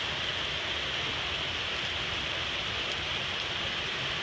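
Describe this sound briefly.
Heavy rain falling in a steady downpour, an even hiss with no thunder.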